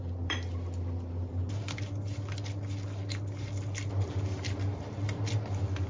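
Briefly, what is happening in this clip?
Gloved hands mixing and kneading rice flour in a glass bowl: crinkly rustling of the plastic gloves and a soft crunch and squish of the damp flour, with a few sharp clicks. A steady low hum runs underneath.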